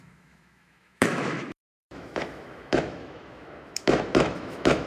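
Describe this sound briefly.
Firecrackers exploding.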